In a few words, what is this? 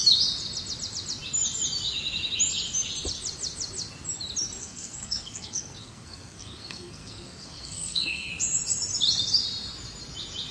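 bird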